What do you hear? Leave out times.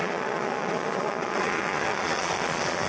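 Twin-engine propeller aircraft flying a display pass overhead, its engines making a steady drone that slowly shifts in pitch as it banks.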